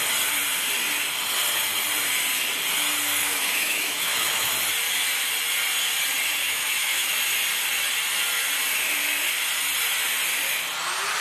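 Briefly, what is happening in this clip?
Handheld angle grinder.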